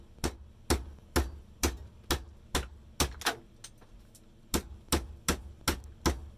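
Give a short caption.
Hammer blows striking a Henry vacuum cleaner's motor to smash it apart.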